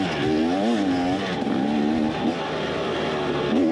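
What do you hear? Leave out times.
Two-stroke dirt bike engine, fitted with a 340-gram flywheel weight, running under way and revving up and down over and over as the throttle is opened and closed.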